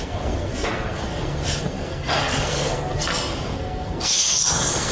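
A weightlifter's forceful breathing during barbell reps: short hard exhales, the loudest a sharp hissing blow about four seconds in.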